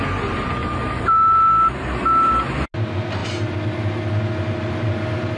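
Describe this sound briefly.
JCB backhoe loader's diesel engine running as the machine drives.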